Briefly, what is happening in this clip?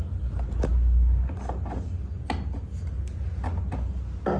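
Dry, brittle clay slate pieces knocking and scraping against one another as they are set into a plastic tub.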